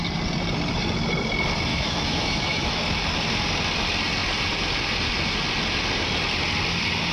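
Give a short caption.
John Deere tractor's diesel engine running steadily under load.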